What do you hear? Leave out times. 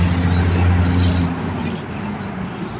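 Low motor-vehicle engine hum with a few short clicks.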